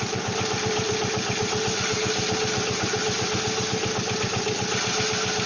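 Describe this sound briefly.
Motor-driven paddy thresher running steadily, its wire-toothed drum spinning with a steady hum over a fast, even rattle as rice sheaves are held against it to beat the grain off.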